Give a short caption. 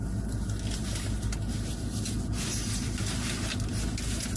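Paper patty wrapper crinkling and rustling in the hands, with scattered short crackles, over a steady low hum inside a car.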